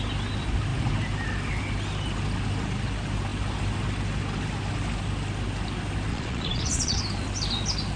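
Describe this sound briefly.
Water trickling and splashing steadily into a koi pond.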